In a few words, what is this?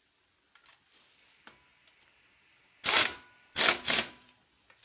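impact wrench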